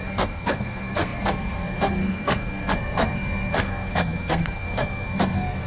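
A printer running, its mechanism making an even rhythm of sharp clicks, about four a second, over a steady high whine and a low hum.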